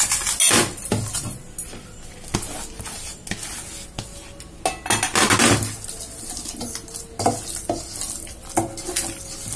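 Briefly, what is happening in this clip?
Stainless steel mixing bowl and a plastic plate clattering and scraping on a kitchen counter while soft dough is worked by hand.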